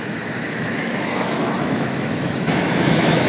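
Road traffic noise, growing louder about two and a half seconds in as a light truck passes close by.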